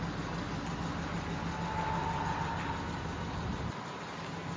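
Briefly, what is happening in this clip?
Pickup truck's Vortec gasoline V8 idling steadily.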